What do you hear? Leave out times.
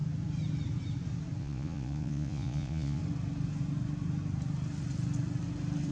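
A motor running steadily with a low, even hum.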